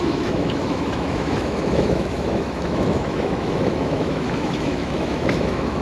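Steady wind and water noise on a sportfishing boat at sea, with a couple of faint clicks near the end.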